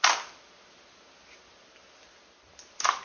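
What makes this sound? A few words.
slime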